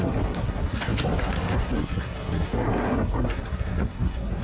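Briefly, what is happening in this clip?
Wind buffeting the microphone on a mountain bike riding fast down a dirt trail, with steady tyre rumble and frequent knocks and rattles from the bike over bumps.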